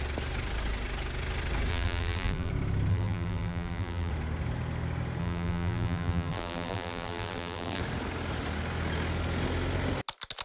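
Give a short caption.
Steady low rumbling noise, shifting slightly at each picture cut.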